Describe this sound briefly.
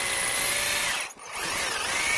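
An electric drill bores into a concrete wall footing. It runs continuously.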